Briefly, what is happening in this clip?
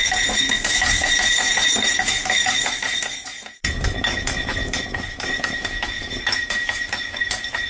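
Raw peanuts rattling and sliding in a dry frying pan as they are stirred with a wooden spatula.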